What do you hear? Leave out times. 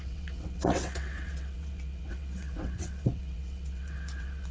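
Small handling sounds of a gel polish bottle and a plastic nail swatch stick on a tabletop: scattered light clicks and taps.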